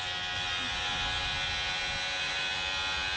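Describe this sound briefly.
Milwaukee angle grinder cutting into the pickup's front bumper.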